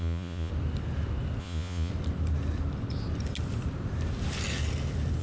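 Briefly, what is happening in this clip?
Steady low rumble, with a few sharp clicks from handling a spinning rod and reel.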